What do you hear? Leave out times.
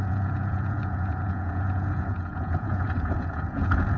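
Off-road vehicle engine running steadily under light load as it crawls along a rough dirt trail, with a low, even drone that swells and eases slightly with the throttle.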